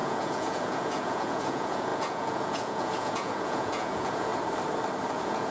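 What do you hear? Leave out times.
Wood briquette press and its feed machinery running steadily, with a constant whine over dense mechanical noise.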